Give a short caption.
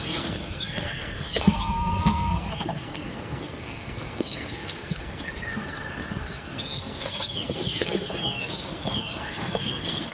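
Songbirds singing in forest.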